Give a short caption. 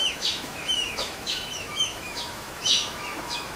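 Mute swan cygnets peeping.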